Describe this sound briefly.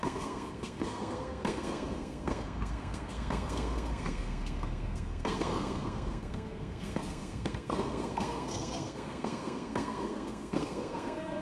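Tennis balls being hit with rackets and bouncing on the court during a rally.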